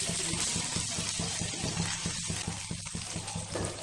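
Shami kababs shallow-frying in mustard oil on medium heat, the oil sizzling steadily around the patties, with a low steady hum underneath.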